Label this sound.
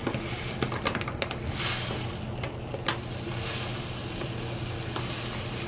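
pouring salt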